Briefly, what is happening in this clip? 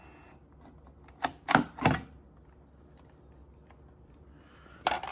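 Label maker's keypad being pressed: a few sharp clicks in twos and threes.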